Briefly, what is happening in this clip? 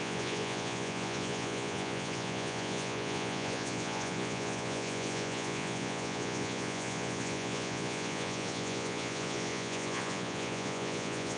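Heavy rain falling steadily on wet ground and puddles, an even hiss of drops that neither swells nor fades.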